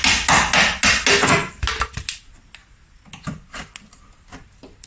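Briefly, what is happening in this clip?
Hammer striking a chisel held against a car's steel sill to split the panel away along its drilled-out spot welds: a quick run of about ten sharp blows, a pause.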